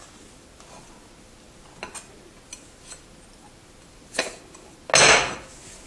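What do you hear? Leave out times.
A ceramic plate and a glass bowl knocking together.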